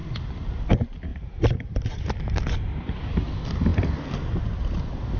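Three-wheel inline skate wheels rolling on a concrete path, a steady low rumble with wind on the microphone. Several sharp clicks come between about a half and two and a half seconds in.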